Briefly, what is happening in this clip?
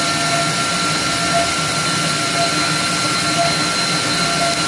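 Vacuum blower holding down the CNC knife cutter's suction bed, running steadily.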